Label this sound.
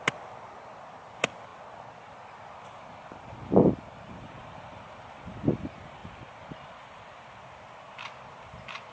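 golf club strike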